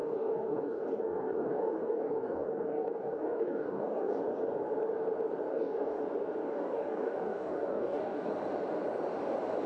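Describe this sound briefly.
A Glasgow Subway train rumbles loudly through the tunnel and pulls into the station.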